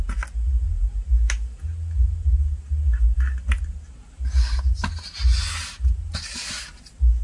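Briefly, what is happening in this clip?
Small clicks and scrapes of a T7 Torx screwdriver turning out the handle screws of an automatic out-the-front knife, the knife being handled and the screws set down on paper.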